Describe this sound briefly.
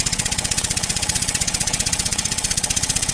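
Shop press pump running with a rapid, even chatter as the ram drives a punch down to press the broken shaft and bearing out of a stepper motor rotor.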